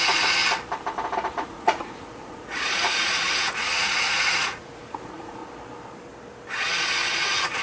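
Small DC gear motor on a rover wheel, driven by an H-bridge board, whirring in spells of about two seconds, each with a brief hitch partway through as it switches from forward to reverse. Between the spells are pauses of about two seconds while the driver sits in its brake and float states. A patch of rapid clicking comes a little after the first spell.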